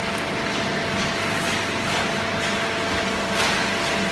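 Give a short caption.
A fully automatic horizontal hydraulic waste-paper baler and its chain-plate conveyor running: a steady mechanical hum with several held tones, and an irregular light clatter now and then.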